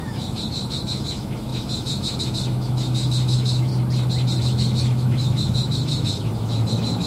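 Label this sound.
insect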